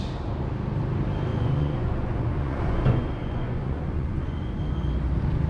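Steady low rumble of road traffic, swelling slightly as engines pass, with a short knock about two and a half seconds in.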